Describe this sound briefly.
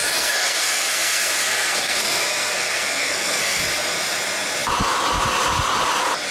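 An older handheld hairdryer blowing steadily while drying wet hair.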